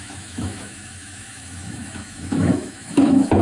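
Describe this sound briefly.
Wet cat meowing while being bathed.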